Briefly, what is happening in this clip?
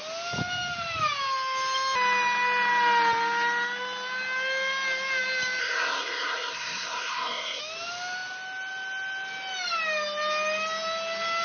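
Handheld electric router cutting an edge profile into a hardwood tabletop: a steady high motor whine whose pitch dips and rises again and again as the bit takes and eases off the cut.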